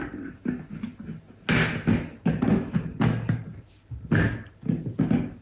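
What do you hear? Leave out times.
Wheat bread dough kneaded by hand in a glass mixing bowl: irregular squelching slaps and dull thuds of the dough against the glass.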